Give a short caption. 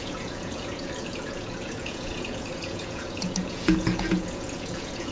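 Low steady room noise with a few faint clicks.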